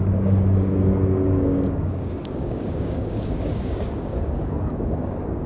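An engine running with a steady low hum that cuts out about two seconds in, then wind rushing on the microphone.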